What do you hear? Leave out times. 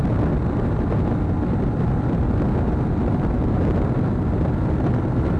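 Motorcycle at highway speed, about 100 km/h and slowly gaining, its engine hum rising gently in pitch under a heavy rush of wind on the microphone.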